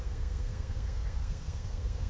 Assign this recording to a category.
Soundscapes > Nature